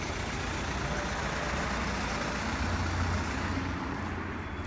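Makita EUB250 handheld engine blower running steadily, its engine drone under a wide hiss of air.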